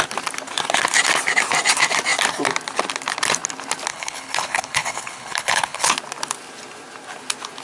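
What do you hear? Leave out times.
Crinkling and clicking handling noise.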